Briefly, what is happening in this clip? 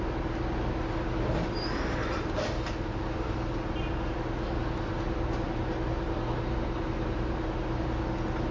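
Kuo-Kuang MCI 96A3 coach idling while stopped in traffic, heard inside the cabin: a steady low drone with a constant hum tone.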